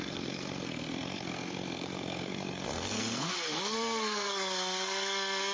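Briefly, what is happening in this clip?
Husqvarna 560 XP two-stroke chainsaw running near full throttle while cutting wood.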